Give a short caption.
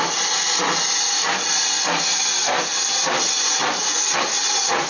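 GWR 5700 class pannier tank steam locomotive No. 4612 starting a train. A steady hiss of steam.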